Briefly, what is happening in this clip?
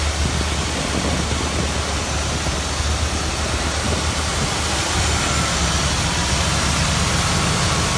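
1969 Chevrolet Camaro SS's 396 big-block V8 idling with the hood up, under a steady hiss.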